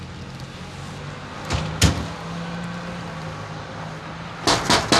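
A car engine idling steadily while a car door slams shut about two seconds in, followed by three quick, sharp knocks near the end.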